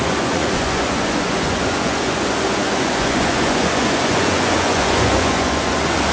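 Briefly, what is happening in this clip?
Fast mountain stream rushing over rocks in white-water rapids: a steady, loud rush of water.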